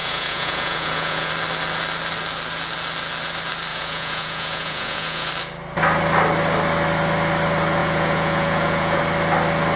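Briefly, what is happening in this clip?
MIG welder arc on steel, a steady hiss in long runs of welding.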